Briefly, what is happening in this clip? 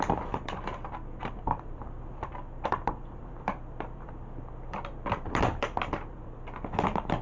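Toy tow truck's plastic body and parts cracking, snapping and crunching under cowboy boots.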